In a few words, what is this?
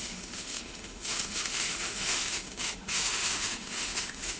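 tissue paper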